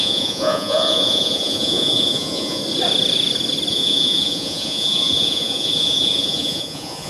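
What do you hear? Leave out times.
Steady insect chorus, a continuous high pulsing drone.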